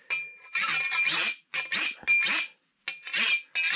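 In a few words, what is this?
insulation knife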